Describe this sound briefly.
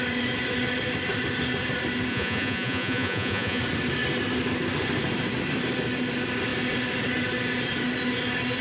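Coal train's hopper cars rolling steadily past, a continuous rumble of wheels on rail with steady ringing tones over it.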